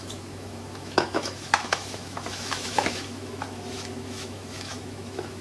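Steel spoon stirring and scraping in a plastic bowl of dry wheat flour as water is worked in a little at a time to make a batter, with a few sharp clinks of spoon against bowl in the first half.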